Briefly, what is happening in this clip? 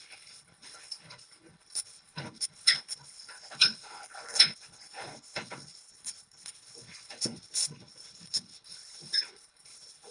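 A whiteboard being wiped with a duster: irregular rubbing strokes.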